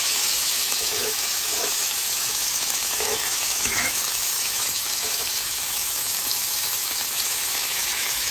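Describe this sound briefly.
Battered alligator meat frying in hot oil in a cast iron skillet, a steady sizzle.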